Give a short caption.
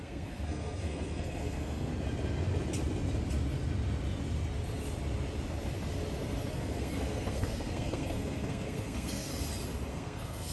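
Norfolk Southern intermodal freight cars (double-stack well cars) rolling past.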